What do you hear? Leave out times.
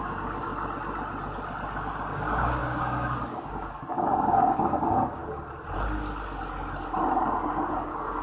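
Forklift engine running, its sound swelling and easing as it works, with a few short knocks.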